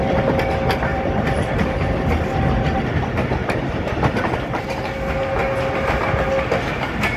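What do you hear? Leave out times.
Bolan Mail passenger train running, a steady rumble with the clickety-clack of wheels over rail joints.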